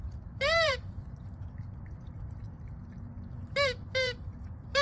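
A squeaky toy squeezed four times, each squeak a short high note that rises and falls: once about a second in, then a quick pair and a last one near the end.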